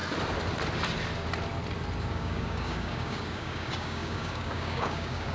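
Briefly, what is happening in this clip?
Steady low engine hum with road noise, as from a vehicle running.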